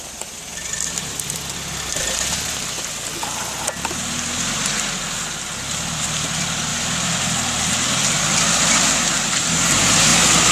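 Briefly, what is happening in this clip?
Suzuki Vitara 4x4's engine working under load and revving up and down as it crawls over rough, muddy ground, getting louder as it comes closer.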